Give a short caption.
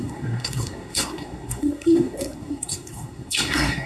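Wet mouth noises close to the microphone.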